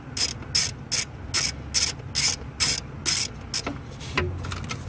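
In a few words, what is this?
ratchet wrench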